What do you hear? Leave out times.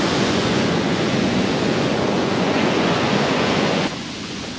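Ocean surf breaking and washing up a sand beach, with wind buffeting the microphone.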